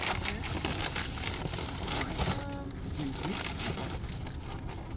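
Steady low road rumble inside a moving car, with an irregular crackling, rustling noise over it.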